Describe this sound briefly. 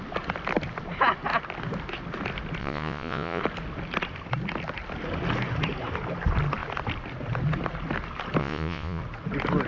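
Heavy rain pattering on a lake surface and water sloshing against a camera held at the waterline, with a dense run of sharp drop hits and a low rumble throughout.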